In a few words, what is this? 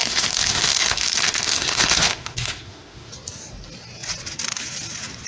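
plastic bag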